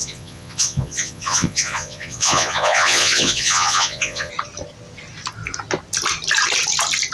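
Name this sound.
bath water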